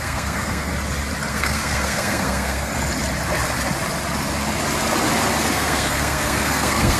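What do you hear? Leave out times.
Off-road vehicle engine running steadily at low revs while driving through deep, water-filled mud ruts.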